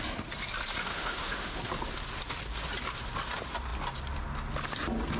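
White plastic rubbish bag rustling and crinkling close up as hands pull it open and rummage through the rubbish inside, with many small crackles.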